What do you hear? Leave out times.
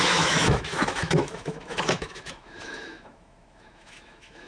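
A cardboard shipping box being opened.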